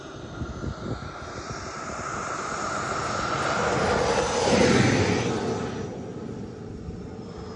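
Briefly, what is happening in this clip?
Radio-controlled model airplane's motor running as it comes in low over the runway.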